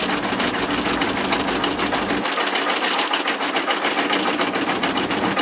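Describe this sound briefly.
Xcentric XC29 crushing bucket on an excavator running steadily, its eccentric jaw crushing rock as crushed gravel pours out, with the excavator's engine running underneath.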